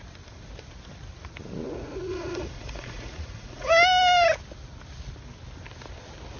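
A tabby cat meows once, loud and clear, with an arched call of under a second a little past the middle. A softer, lower sound comes a second or two before it.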